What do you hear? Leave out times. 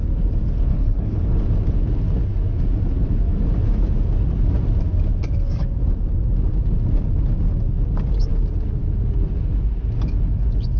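Mazda RX-8's 1.3-litre two-rotor Renesis rotary engine, heard from inside the cabin at track pace. Its revs climb and drop again several times over a constant low rumble, with a few brief sharp ticks.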